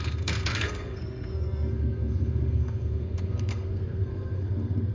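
Coins clinking into a video slot machine's coin slot in the first second, then a few sharp clicks about three and a half seconds in as a spin is started, over a steady low rumble.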